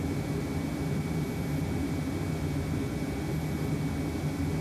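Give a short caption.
Steady whir of an Eberspächer D3WZ diesel auxiliary heater running as a parking heater, heard from inside the VW Sharan's cabin: an even low drone with a faint high whine through it.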